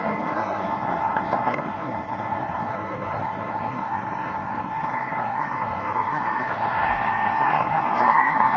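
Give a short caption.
Semi-truck diesel engines under heavy load while a loaded tractor-trailer is towed by chain across gravel, drive wheels spinning and throwing gravel.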